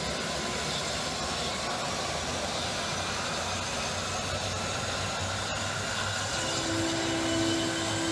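Antonov An-22's Kuznetsov NK-12 turboprop running with its contra-rotating propellers turning: a steady rushing roar under a turbine whine that rises slowly in pitch.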